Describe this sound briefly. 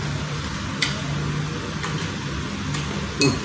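A metal spoon ticking now and then against a ceramic noodle bowl: a few separate light clinks.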